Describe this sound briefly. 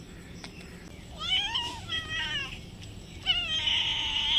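Cat meowing: two long, wavering meows.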